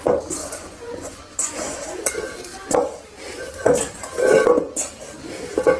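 Stainless steel mixing bowl clanking and briefly ringing, about seven sharp knocks spread irregularly, as soft brioche dough is worked and gathered into a ball inside it with the bowl being shifted about.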